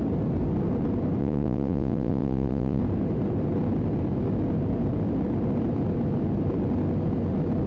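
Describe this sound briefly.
Steady engine and airflow noise inside the cabin of a Sukhoi Superjet 100 airliner with its SaM146 turbofans running.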